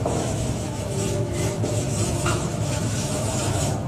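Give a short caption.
Marker pen writing on a whiteboard: faint, short scratchy strokes as letters are drawn.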